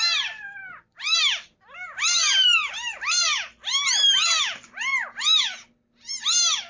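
Several newborn kittens mewing over and over, short high calls that rise and fall, one or two a second and sometimes overlapping. They are hungry abandoned kittens calling to be fed.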